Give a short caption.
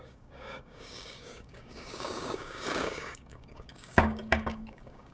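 People slurping and eating spicy noodles in sauce from small bowls: several noisy slurps and breaths.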